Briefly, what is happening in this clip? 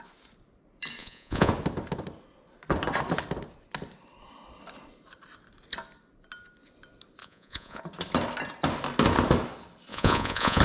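Metal light fixtures being dismantled with tools.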